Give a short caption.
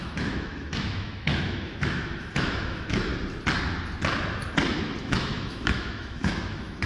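Boots of a three-person firefighter honour guard marching in step on a hard church floor.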